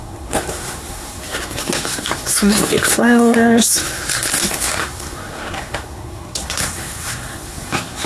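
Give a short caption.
Paper sticker sheets being handled and stickers peeled from their backing: irregular crinkling and tearing rustles of paper.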